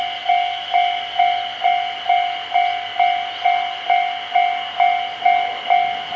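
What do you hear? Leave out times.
Japanese railway level-crossing alarm ringing in an even, repeating rhythm, the signal that a train is approaching and the barriers are down.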